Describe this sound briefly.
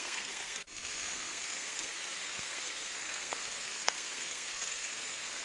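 Steady patter of rain and drips falling on the leaves and leaf litter of a wet forest.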